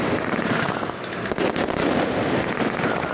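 Diamond 'Space Walk' consumer firework going off, with a steady hiss and three clusters of rapid sharp crackling pops as its effects burst.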